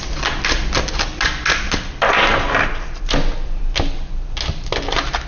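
A deck of tarot cards being shuffled by hand: a quick run of card-slapping clicks, about six a second, with a louder swish of cards about two seconds in.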